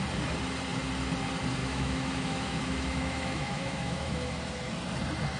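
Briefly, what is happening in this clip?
Flashforge 3D printer running a print.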